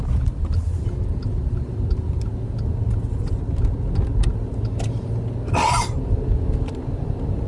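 Steady low road and engine rumble inside a moving car's cabin, with a few faint clicks and one brief noisy burst about five and a half seconds in.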